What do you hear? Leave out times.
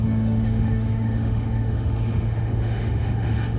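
Truck air horns blowing in a series of blasts over engine and road noise.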